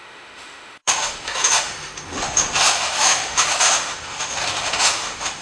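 Horizontal vial labeling machine running, with rapid repeated clicking and clinking as small vials feed along the roller conveyor past the label head, and an on-and-off high whine. It starts suddenly about a second in, after a low hum cuts off.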